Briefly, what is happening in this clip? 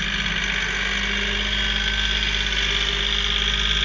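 Kioti CK3510 compact tractor's three-cylinder diesel engine running steadily as it pushes snow. It fades as the tractor moves off and grows louder again as it comes back.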